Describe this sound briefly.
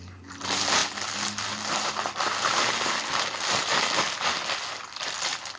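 Close-up chewing and biting into boiled corn on the cob, with small wet clicks.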